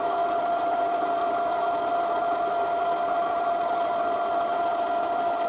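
Brother PC-420 sewing machine's bobbin winder running, its motor giving a steady, unchanging whine as the bobbin fills nearly to full.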